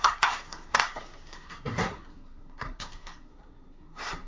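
Hands handling a cardboard trading card box and cards: irregular clicks, taps and light rustling, with a quick cluster of taps near the end.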